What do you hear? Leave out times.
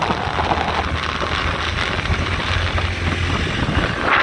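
Motorbike engine running at road speed, its pitch shifting a few times as the throttle changes.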